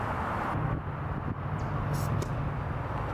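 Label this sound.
vehicle engine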